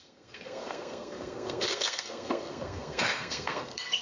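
Spoon stirring chopped cucumber and tomato in dressing in a glass bowl: wet rustling and scraping, with a few sharp clicks of the spoon against the glass about two and three seconds in.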